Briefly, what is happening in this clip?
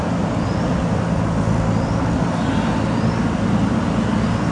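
JCB 3DX backhoe loader's diesel engine running steadily while the backhoe digs soil.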